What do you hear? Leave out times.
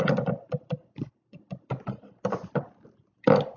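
Plastic Lego bricks clicking and knocking as they are handled and pressed on a wooden tabletop.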